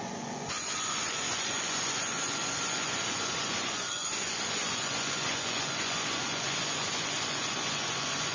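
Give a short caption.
Motor-driven lapidary grinding wheel rasping steadily against a rough collectible stone held to it by hand with water, shaping the stone before polishing.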